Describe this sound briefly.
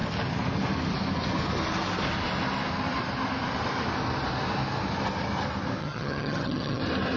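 Hot water and steam jetting from the downhole heater's outlet pipe: a steady rushing hiss with a faint low hum underneath.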